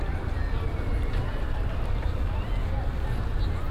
Düsseldorf, Bberkassel, under rhine bridge - düsseldorf, oberkassel, under rhine bridge
A group of young people under the bridge, steps and kicking sounds some bottles
soundmap nrw: social ambiences/ listen to the people in & outdoor topographic field recordings